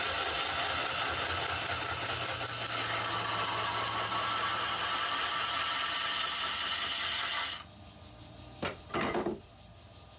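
Turning tool cutting a tenon on a large mesquite log spinning on a wood lathe: a continuous scraping cut for about eight seconds. The cut then stops suddenly, leaving the lathe running with a thin high whine and two brief scrapes near the end.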